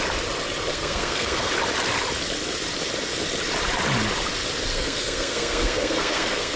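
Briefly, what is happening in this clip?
Speckled trout fillets frying in a pan on a portable gas stove: a steady sizzle.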